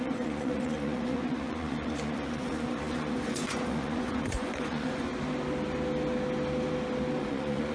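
A steady electrical or fan hum in a workshop. Two short sharp clicks come about three and a half and four and a half seconds in.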